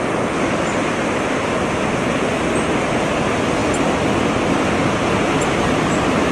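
Rough ocean surf breaking and washing ashore, a steady, even rush of whitewater noise.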